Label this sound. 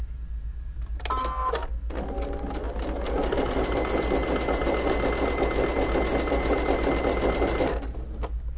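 sewing machine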